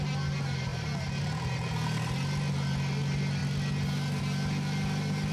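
Rock crawler's engine running steadily at low revs under load as the rig climbs over rocks, its pitch shifting slightly about half a second in.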